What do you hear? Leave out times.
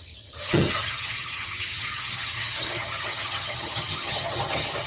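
Kitchen mixer tap running into a stainless-steel sink as things are rinsed under it. Soft handling noises come first.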